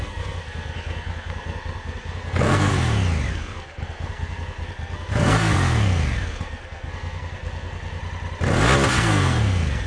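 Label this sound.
motorcycle engine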